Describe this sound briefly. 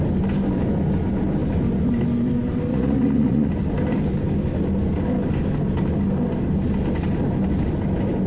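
SVARZ-MAZ-6235.00 trolleybus under way.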